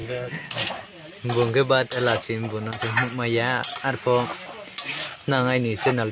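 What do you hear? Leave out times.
A metal spatula stirring chicken curry in a metal wok: repeated scrapes and clanks against the pan, some with a pitched, squeal-like scraping tone, over a light sizzle of frying.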